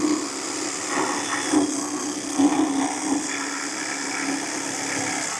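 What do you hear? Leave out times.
Handheld power tool running steadily as it trims the inner fender's sheet metal.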